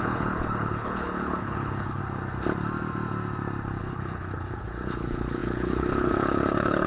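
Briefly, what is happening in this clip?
125cc pit bike engine running under way.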